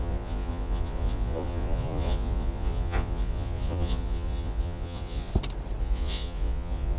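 Thin slices of meat crackling faintly on a small mesh grill over glowing heat, with scattered light clicks of metal tongs on the grill as the slices are turned.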